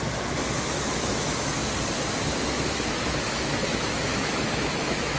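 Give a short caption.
River water rushing over a small rocky cascade, a steady noise.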